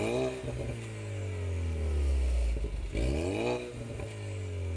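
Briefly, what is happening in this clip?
Ford Mustang 2.3 EcoBoost turbocharged four-cylinder with an Armytrix full exhaust system, free-revved again and again while parked.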